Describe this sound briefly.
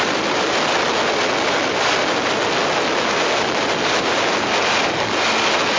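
Steady rush of air over the onboard camera of a low-flying radio-controlled model plane.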